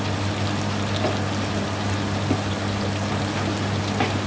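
Spiced chicken curry sizzling in a large pan on a gas hob: a steady crackle with a few sharper pops, over a steady low hum.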